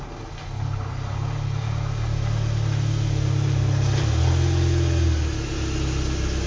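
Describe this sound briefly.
A 2008 Volkswagen GTI (MkV), with its 2.0-litre turbocharged four-cylinder engine, pulls slowly into a garage at low engine speed.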